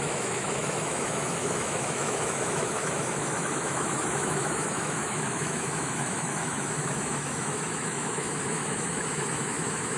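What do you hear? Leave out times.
Water rushing steadily down a narrow concrete drainage channel, churning white as it pours through.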